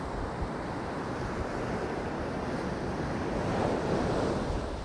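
Ocean surf washing onto a sandy beach, a steady wash with one wave breaking louder about four seconds in.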